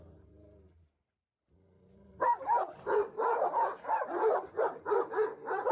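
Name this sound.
dog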